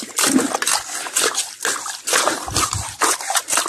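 Irregular sharp clicks and a few short wet squelches from soft mangrove mud.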